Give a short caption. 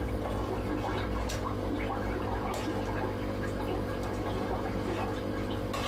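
Brine trickling and dripping from a stainless steel basin into a glass jar of mango pickle, with a few light clicks, over a steady low hum.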